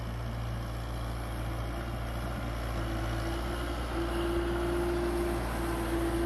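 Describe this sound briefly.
Kubota M6040 tractor's diesel engine running steadily under load while it pulls a disc plough through soil.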